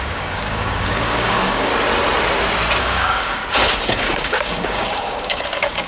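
Steady road and engine noise inside a moving vehicle's cab, then a sudden crash about three seconds in as a motorcycle hits the front of the vehicle, followed by a run of knocks and clatters as pieces and the rider come down.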